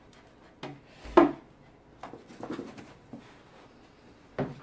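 A few short knocks and thumps, the loudest about one and a half seconds in, with softer rubbing and handling noise between them.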